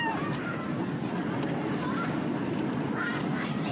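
A short, high-pitched laughing call right at the start. After it comes steady background hubbub with a few faint, brief voices.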